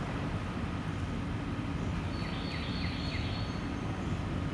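Steady low rumbling background noise, with a few faint short high chirps or squeaks about halfway through.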